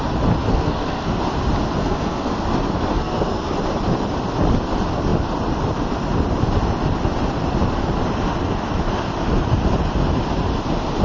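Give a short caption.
Ocean surf breaking and washing up the beach close by: a loud, steady rushing with a deep rumble, rising and falling slightly as the waves come in.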